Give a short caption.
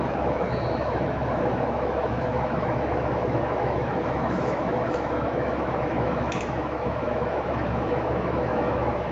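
Steady faint hiss of room noise, with a few faint, soft ticks scattered through it.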